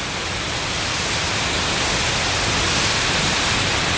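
Floodwater rushing as white water over a small mill-stream weir: a steady, even rush that grows slightly louder.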